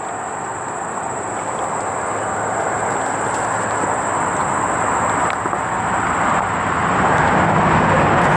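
A vehicle approaching, its tyre and engine noise building steadily and getting loud near the end, over a continuous high-pitched insect drone. A couple of faint clicks come in the middle.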